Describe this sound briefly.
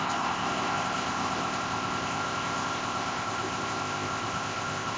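Generac-built Honeywell standby generator's air-cooled engine running steadily.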